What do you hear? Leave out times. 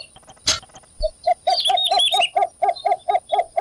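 Cinnamon bittern calling.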